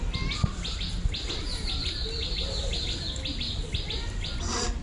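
A bird chirping rapidly and steadily, about six short high notes a second. A single sharp click is heard just under a second in.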